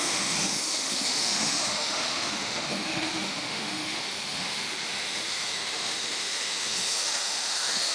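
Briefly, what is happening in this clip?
Small N scale model train running on its track: the electric motor whirs and the wheels rattle on the rails.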